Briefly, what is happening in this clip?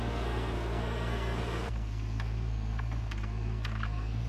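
Yanmar SV17ex mini excavator's three-cylinder diesel engine running steadily under work.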